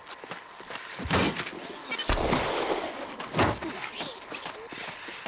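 Three heavy whacks about a second apart, the middle one the loudest with a brief metallic ring: a hockey stick striking a humanoid robot's metal body.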